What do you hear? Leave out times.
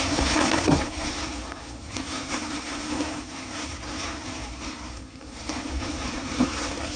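White wrapping paper rustling and crinkling as hands unwrap a potted succulent inside a cardboard box, with a few dull knocks against the box along the way.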